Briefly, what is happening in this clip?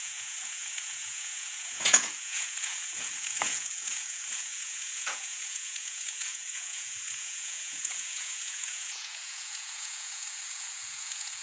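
Bitter melon (ampalaya) and scrambled egg frying in a nonstick pan, a steady sizzle throughout. Scattered clicks and taps of a silicone spatula stirring against the pan come through it.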